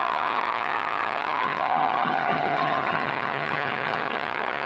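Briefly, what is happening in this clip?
Indistinct crowd chatter and voices echoing in a large arena hall, with no clear words.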